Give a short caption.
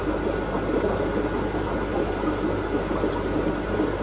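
Steady bubbling and hiss of aquarium filtration and aeration in a fish room, with a faint low hum underneath.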